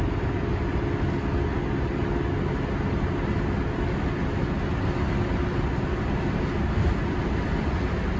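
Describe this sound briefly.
Range Rover L322 driving at a steady cruise on a highway, heard from inside the cabin: an even engine drone with road noise, unchanging throughout.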